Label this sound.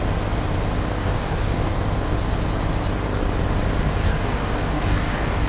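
rumbling noise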